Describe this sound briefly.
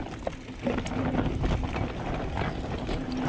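Mountain bike running down a rough downhill trail: tyres crunching over dirt and rocks, with dense rattling and knocking from the bike. A short buzzing tone comes and goes throughout.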